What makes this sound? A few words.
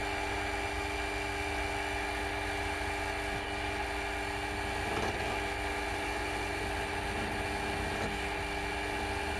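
milling machine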